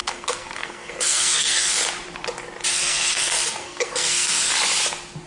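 Spray bottle sprayed three times, each a hiss of about a second.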